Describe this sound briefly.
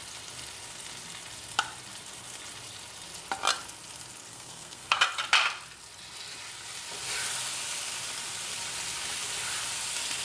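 Spiced masala gravy sizzling in oil in a non-stick frying pan as chicken pieces are added and stirred in.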